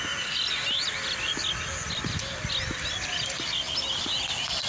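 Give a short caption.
Birds calling in open country.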